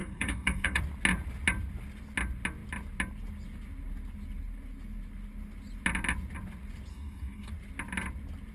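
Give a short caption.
Sailboat under way.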